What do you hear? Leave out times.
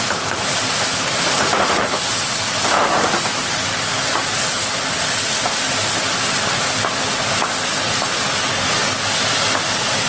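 Diced chicken sizzling as it fries in a nonstick pan, stirred with a wooden spoon, with a few short scrapes of the spoon against the pan.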